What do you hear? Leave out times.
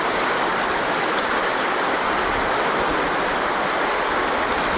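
River water flowing steadily as an even rushing sound.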